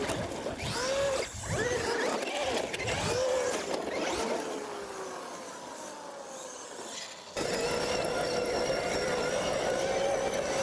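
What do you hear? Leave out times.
Traxxas X-Maxx RC monster truck's brushless electric motor whining, its pitch swooping up and down again and again as the throttle is blipped, with rough tyre noise on the dirt.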